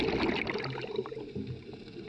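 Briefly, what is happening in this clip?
Scuba diver's open-circuit breathing underwater.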